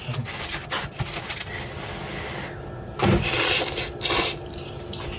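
Blowing softly on a forkful of hot instant ramen noodles, then slurping them in with a few short noisy pulls, the first one sharp and the loudest.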